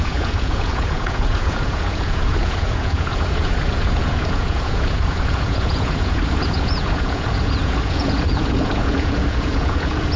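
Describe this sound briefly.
Outdoor field ambience.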